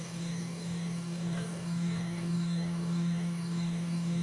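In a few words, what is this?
juicer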